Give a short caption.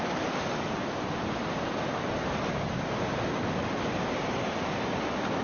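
Ocean surf breaking and washing up a sandy beach.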